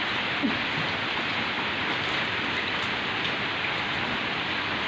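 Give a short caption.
Heavy rain of large drops falling on a wet concrete courtyard, a steady even hiss.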